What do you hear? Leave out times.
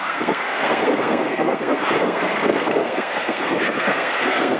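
Airbus A350 on final approach with its landing gear down, its Rolls-Royce Trent XWB turbofans at low approach thrust. The jet noise grows louder as the airliner nears, with a faint high engine whine early on.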